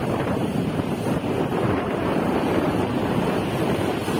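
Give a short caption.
Rough sea surf breaking and washing up the sand in a steady roar of foam, with wind buffeting the microphone.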